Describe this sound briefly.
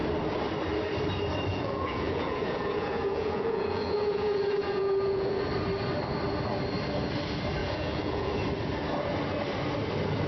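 Container freight train rolling past, a loud, continuous rumble of wagons with clickety-clack from the wheels. A squealing tone from the wheels swells and fades several times.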